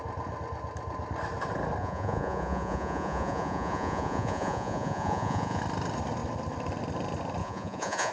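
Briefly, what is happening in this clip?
Single-cylinder motorcycle engine running just after a cold start, a steady low thump whose level swells and eases a few times as it warms up.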